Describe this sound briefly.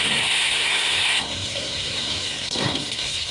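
Sliced onions sizzling in hot oil in a metal pot, stirred with a metal spatula that scrapes and clicks against the pot, as they fry towards light brown.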